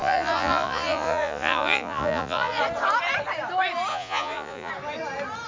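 Several young people's voices talking and calling out over one another in excited group chatter.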